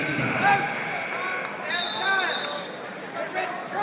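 Indistinct crowd chatter from many voices in a gym, with a short, high, steady tone about two seconds in.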